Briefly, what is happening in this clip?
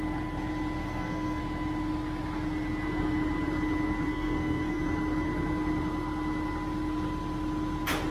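Tractor engine running steadily while the Grimme SE 75-55 potato harvester's bunker is moved hydraulically.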